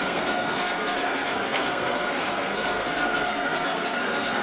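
Kitchen knife slicing through a stack of filo pastry sheets on a cutting board: rhythmic scratchy strokes, about three a second, over a faint steady hum.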